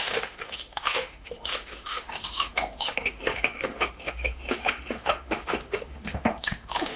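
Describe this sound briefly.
Close-up chewing and crunching of deep-fried breaded food.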